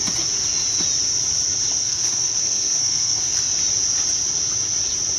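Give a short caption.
A steady, high-pitched chorus of insects chirring.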